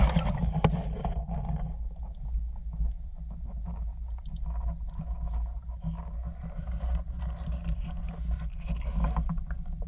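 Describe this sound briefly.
Muffled sloshing and rushing of river water around a camera held in the water, a low rumble that begins abruptly a moment in.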